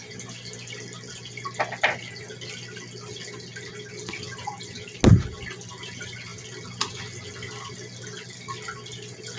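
Mostly quiet with a steady low hum, a few faint ticks, and one sharp click about halfway through.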